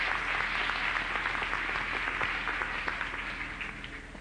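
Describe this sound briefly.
Audience applauding.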